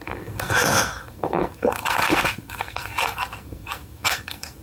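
Plastic 3x3 puzzle cube being turned by hand: a faint run of quick, irregular clicks and crunches as its layers rotate.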